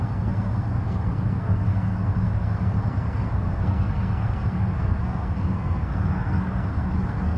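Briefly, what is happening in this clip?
Steady low drone of the tugboats' and ship's diesel machinery as the cargo ship is towed past, with a faint fast high ticking over it.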